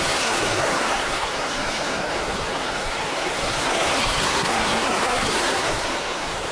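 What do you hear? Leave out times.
Ocean surf.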